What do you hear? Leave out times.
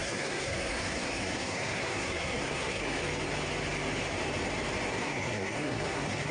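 Fish and shrimp bubble-washing machine running: a steady whine and hum from its aeration air blower, over churning water in the wash tank.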